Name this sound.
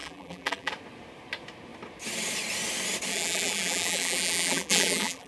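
drill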